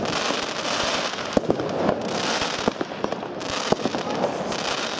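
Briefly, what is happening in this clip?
Dynasty Capetown firework cake firing: a continuous run of sharp shots and bangs.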